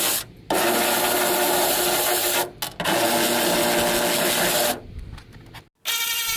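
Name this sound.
electric ratchet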